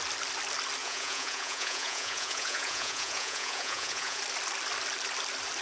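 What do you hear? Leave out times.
Steady rushing noise like running water, with two low steady hums underneath.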